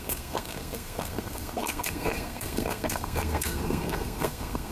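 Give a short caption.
Eating fresh rice-paper spring rolls filled with shrimp and lettuce: repeated bites and chewing, with many irregular sharp crunches and wet mouth clicks.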